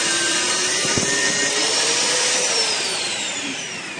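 Electric angle grinder with a cut-off disc cutting through an iron pipe: a high whine over a dense grinding hiss. Past the middle the whine rises a little, then falls steadily and the noise fades as the grinder is lifted off and the disc spins down.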